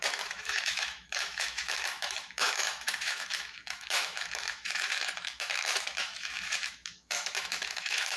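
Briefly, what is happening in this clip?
Close-up ASMR handling of a hand-held car tool.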